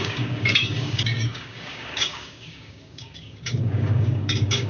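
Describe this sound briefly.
Clinks and taps of the metal tubes and brackets of a satellite dish mount being handled and fitted together, with a few sharper knocks.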